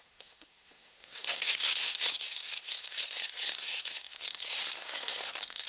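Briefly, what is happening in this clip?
Scattered light clicks and taps of hand work.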